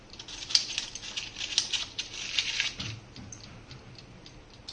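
Paper cupcake liners in a metal muffin tray crinkling and rustling as they are handled and brushed with oil, a scratchy crackle for about three seconds, then a light knock and a fade to near quiet.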